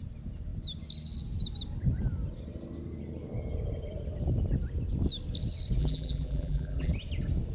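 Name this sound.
songbird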